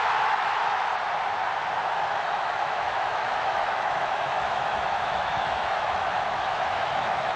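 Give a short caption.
Stadium crowd cheering a goal.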